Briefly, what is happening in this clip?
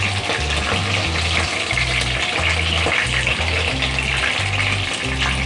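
Chicken pieces sizzling and crackling in hot mustard oil in a kadhai as they are lifted out with a wire skimmer.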